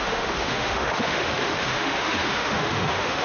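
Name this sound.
water waves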